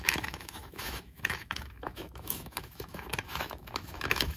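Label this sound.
paper bag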